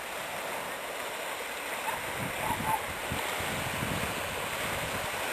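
Small waves breaking and washing up onto a sandy beach: a steady rush of surf, heavier from about two seconds in.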